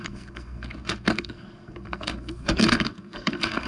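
Irregular small clicks, taps and clatter of the Kirby vacuum's plastic and metal drive-assembly parts being handled and fitted together by hand, with a louder knock about three seconds in.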